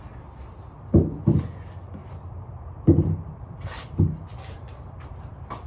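A few dull thumps and short, sharp breaths during a set of heavy kettlebell swings, over a steady low hum.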